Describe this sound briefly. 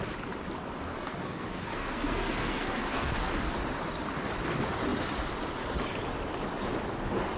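Sea waves washing against the rocks below, swelling and easing, with wind buffeting the microphone.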